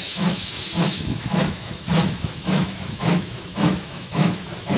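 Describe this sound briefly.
BR Standard Class 2MT steam locomotive No 78022, a two-cylinder 2-6-0, chuffing as it gets under way toward the listener.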